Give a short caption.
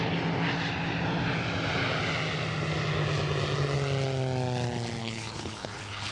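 MXS aerobatic monoplane's propeller piston engine running hard in flight. Its note climbs slowly.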